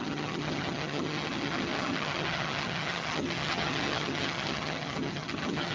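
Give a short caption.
Fireworks display: many shells bursting in quick succession, making a dense, continuous crackle and rumble with no breaks.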